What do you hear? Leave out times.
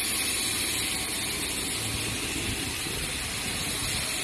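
HDPE wire insulation extrusion line running: a steady, even mechanical noise with no changes.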